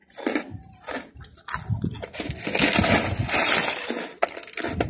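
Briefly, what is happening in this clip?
Crunchy potato chips being chewed close to the microphone.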